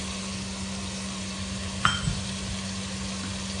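Onion, ginger and garlic masala sizzling steadily in oil in a pot while salt is added, with one sharp tap about two seconds in.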